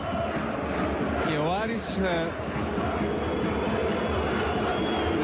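Steady stadium crowd and ambient noise from a televised football match, with a man commentating in Greek a few times over it.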